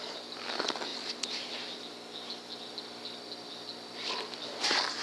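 Steady high trilling of night insects, with a few short bursts of rustling about half a second in, around three and a half to four and a half seconds in and near the end.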